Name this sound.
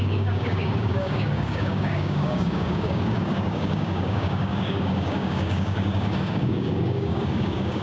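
vehicle engine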